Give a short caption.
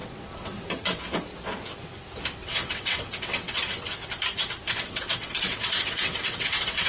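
Small wrench clicking and scraping on the front-panel BNC connector nuts of an HP 54501A oscilloscope as the nuts are loosened and unscrewed, with loose metal nuts rattling. Many light, irregular metallic clicks.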